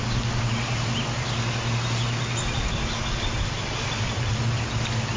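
1984 Volkswagen Scirocco 8-valve four-cylinder idling steadily through Raceland headers, a Tectonics Tuning cat-back and a Magnaflow muffler: a low, even exhaust burble.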